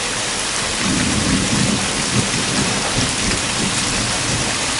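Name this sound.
thunderstorm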